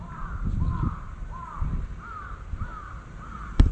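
A crow cawing in a quick run of about seven calls, each rising and falling in pitch. A single sharp click near the end.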